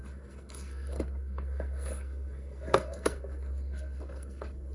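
Rubber-gloved hands handling a leather handbag: rustling and rubbing of the leather with a few small clicks, the sharpest about three seconds in, over a steady low hum.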